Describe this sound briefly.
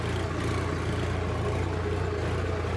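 Farm tractor's diesel engine running steadily at constant revs.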